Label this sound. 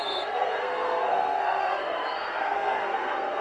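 referee whistle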